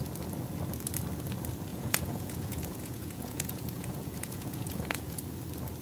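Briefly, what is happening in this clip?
Burning firewood in a campfire crackling: a steady low rumble with sharp pops and snaps at irregular intervals.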